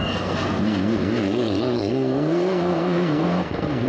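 Mitsubishi Lancer Evolution rally car's turbocharged four-cylinder engine driving past under changing throttle through a bend: the engine note wavers up and down, then rises and holds before dropping near the end as the car pulls away.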